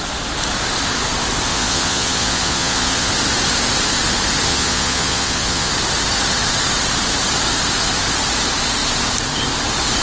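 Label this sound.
rushing water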